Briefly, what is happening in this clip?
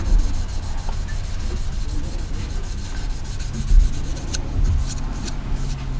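A cotton ball wetted with acetone rubbed back and forth over a plastic shotgun hull, wiping off the printed lettering, with scattered small clicks and scuffs from handling the hull.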